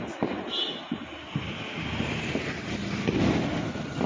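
Steady outdoor background noise with wind on the microphone, broken by a few short, sharp pops of distant firecrackers.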